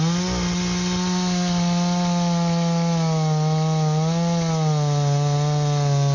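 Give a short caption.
Gas chainsaw, a two-stroke, cutting chamfers into the ends of log skids.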